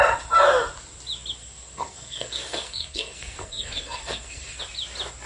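Chickens clucking, loudest in the first second, with short high chirps repeating in quick twos and threes.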